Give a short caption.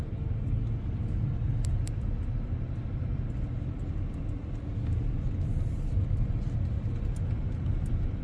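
Steady low rumble inside the cab of a 2024 GMC Duramax diesel pickup driving on a wet road: the truck's engine and tyre noise. Scattered faint light ticks sound over it.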